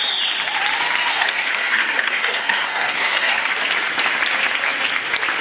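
A small group of people clapping steadily and cheering, with voices calling out over the applause.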